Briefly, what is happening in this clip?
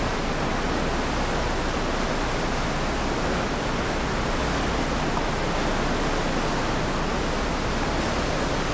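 Steady, unbroken rushing noise on the open deck of a departing cruise ship: wind across the microphone blended with the churning propeller wake below.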